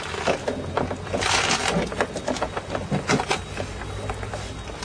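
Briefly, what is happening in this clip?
Scattered plastic clicks, knocks and short scrapes as a Rug Doctor carpet cleaning machine is handled and its hoses are pushed into their ports.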